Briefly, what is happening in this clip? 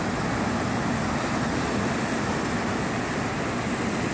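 Sea surf.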